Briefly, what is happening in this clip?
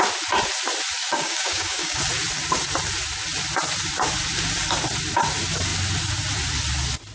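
Sliced onions, green chilli, garlic, ginger and curry leaves sizzling in coconut oil in a white nonstick pan as they are sautéed to soften, stirred by a wooden spatula that scrapes and taps against the pan now and then.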